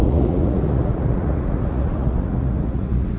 A gusty morning over a receding tide on the shingle beach. This is another experiment with longer recordings.